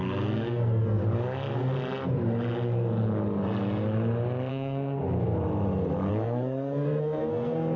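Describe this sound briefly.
Several front-wheel-drive stock cars racing on a dirt track, their engines revving up and down over and over, with several engine pitches overlapping.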